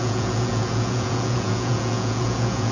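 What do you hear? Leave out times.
Steady low machinery hum of a machine shop.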